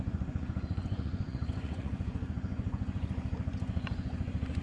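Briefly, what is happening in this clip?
A small engine running steadily at an even idle, with a fast, regular pulse and a few faint ticks over it.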